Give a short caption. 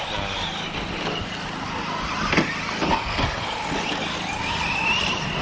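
Electric RC short-course trucks racing on an off-road track.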